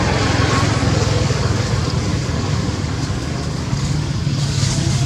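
Steady low engine hum of a motor vehicle running, a little stronger in the last second or two.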